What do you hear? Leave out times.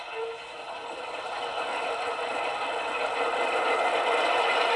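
Onboard sound system of a USA Trains NW2 G-scale model diesel switcher.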